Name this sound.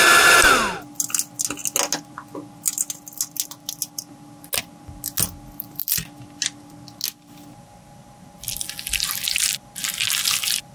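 heat gun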